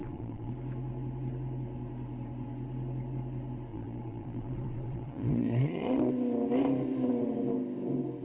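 2007 Dodge Charger R/T's 5.7-litre Hemi V8 through a cat-back exhaust with 40 Series Flowmaster mufflers, idling steadily for about six seconds, then revved: the pitch climbs, holds high for a couple of seconds and drops back toward idle near the end.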